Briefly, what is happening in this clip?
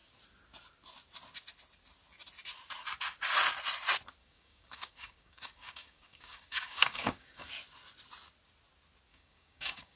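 Old paper rustling and crackling as the pages of an old document are handled and turned, in irregular bursts.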